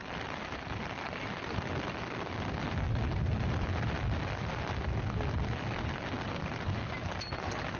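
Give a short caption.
Steady heavy rain falling, with two spells of low rumbling.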